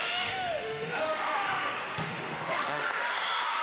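Volleyball rally on a gym court: a few sharp hits of the ball around two and three seconds in, over players and spectators calling out.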